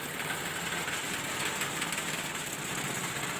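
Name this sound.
small engine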